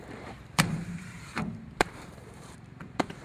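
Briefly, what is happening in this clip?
Aggressive inline skates rolling on asphalt.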